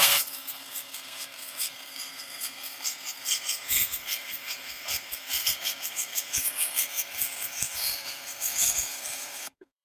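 Electric welding arc on an aluminum hull: a steady hum with constant irregular crackle, struck at the start and cutting off near the end.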